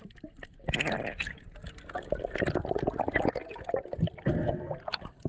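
Underwater sound picked up by a submerged camera: water gurgling and bubbling, with many small clicks and knocks that thicken from about half a second in.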